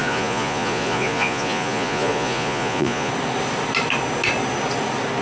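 Liquid poured from a glass bottle into a small ceramic cup, with faint gurgles, then a knock as the bottle is set down on the wooden counter, followed by three sharp clicks.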